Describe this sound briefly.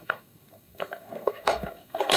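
Small cardboard blind box being handled and its top flaps pulled open by hand: a few separate taps and scrapes.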